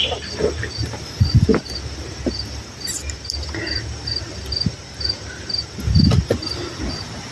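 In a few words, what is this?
insect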